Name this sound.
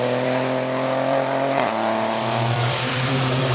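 rally car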